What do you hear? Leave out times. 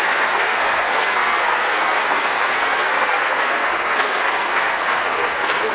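A large audience applauding, a steady dense clapping that holds at one level throughout.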